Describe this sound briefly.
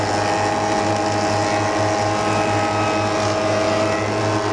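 Four-sided planer-moulder running, with its motors and cutter heads giving a steady multi-tone hum over the noise of boards being planed and profiled as they pass through the feed rollers.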